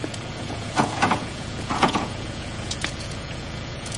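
A knife and metal tongs clinking and scraping against a metal mesh grill grate while meat is cut and turned, a few sharp clinks about a second apart over a steady low hum.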